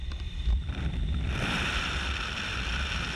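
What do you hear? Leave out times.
Steady rush of air and wind buffeting the microphone inside the cockpit of a two-seat aerobatic glider in flight, with a low rumble and a hissing whistle.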